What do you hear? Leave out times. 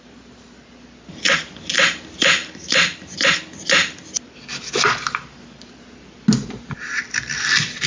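A kitchen knife cuts a red bell pepper into strips on a wooden cutting board.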